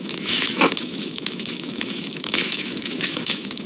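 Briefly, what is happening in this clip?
A fine-tipped drawing pen scratching across paper in short, irregular strokes, over a steady low background noise.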